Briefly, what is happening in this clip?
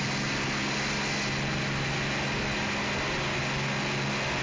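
Twin 600 hp Cummins diesel engines driving Hamilton waterjets at speed, a steady drone under the rush of the churning jet wake.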